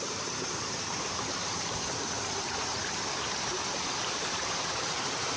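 A mountain stream rushing, a steady wash of water that grows slightly louder.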